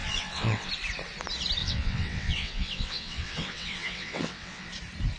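Birds chirping, many short scattered calls, over steady outdoor background noise, with soft low thuds throughout.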